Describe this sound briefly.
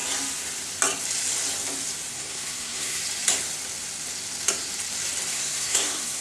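Fish pieces sizzling in oil and spice paste in a metal pan as a metal spatula stirs them, with a few sharp knocks of the spatula against the pan. This is the koshano stage, the fish being sautéed in the masala.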